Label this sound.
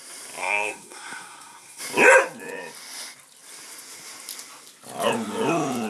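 dog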